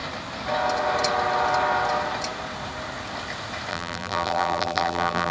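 Diesel locomotive air horn on a GP38-2-led freight train sounding two long blasts, each a steady chord of several notes, the second starting about a second after the first ends and still sounding at the end, over the low rumble of the train rolling on the rails.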